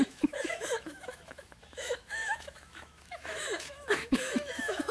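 Girls giggling and laughing in short, broken bursts, with a few short sharp sounds mixed in.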